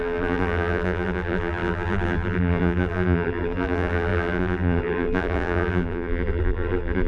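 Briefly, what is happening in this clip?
Honda CRF250L's single-cylinder four-stroke engine under way on a dirt trail, its revs rising and falling again and again with the throttle, with wind rumble on the microphone and clatter over bumps.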